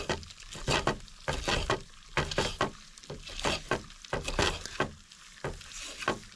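Kitchen knife slicing through a cooked steak on a wooden cutting board: a run of short, irregular cutting strokes and taps of the blade against the board, about two a second.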